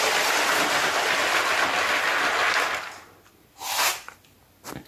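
Brick-built Lego TGV model train running on plastic track: a steady whirr and rattle of its electric motor and wheels, which cuts off suddenly about three seconds in. A brief faint sound and a small click follow.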